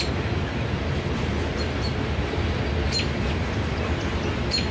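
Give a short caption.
Train horn sounding a series of blasts over the steady rumble of a passing train.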